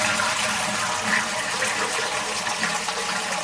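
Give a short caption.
Toilet flushing.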